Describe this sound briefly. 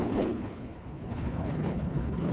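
Fighter jet flying overhead: loud, continuous jet engine noise.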